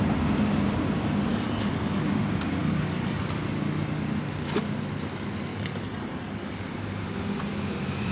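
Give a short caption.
Scattered sharp clicks and knocks of a hard drive and its cables being handled and pushed into place inside a metal desktop PC case, over steady background noise.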